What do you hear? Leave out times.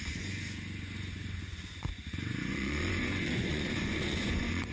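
Motocross motorcycle's two-stroke single-cylinder engine revving up and down under hard riding.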